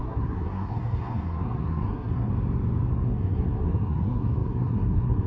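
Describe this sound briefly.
Steady rumble of road traffic, with vehicles passing at a distance.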